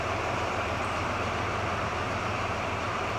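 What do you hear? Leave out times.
DR class 118 diesel-hydraulic locomotive with two engines, running under power as it shunts a train of timber wagons away, its engine sound fading steadily as it recedes.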